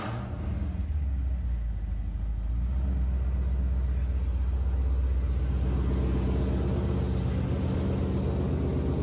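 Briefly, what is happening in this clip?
2002 Camaro SS's 5.7-litre LS1 V8 cold start.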